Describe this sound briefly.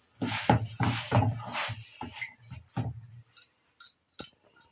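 Pearl millet grains, lightly moistened with water, being stirred and turned by hand in a steel bowl.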